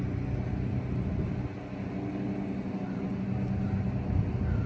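Steady low engine hum: several held low tones under a rushing noise, dipping slightly about two seconds in.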